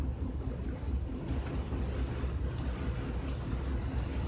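Passenger ferry's engine running with a steady low drone, heard on deck with wind on the microphone.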